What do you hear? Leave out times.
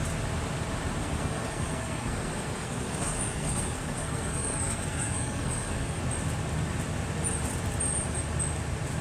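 Scania Enviro 400 MMC double-decker bus on the move, heard from inside on the upper deck: a steady low engine and road drone. Faint high chirping rattles come and go over it.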